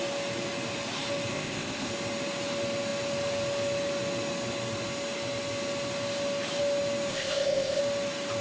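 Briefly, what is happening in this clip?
Shop vacuum running steadily with a constant whine, its hose sucking caked grease and dirt off the top of an engine.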